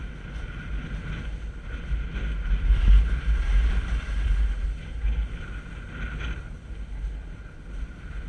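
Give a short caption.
Snowboard sliding and scraping over hard, worn snow, with wind rushing on the action camera's microphone.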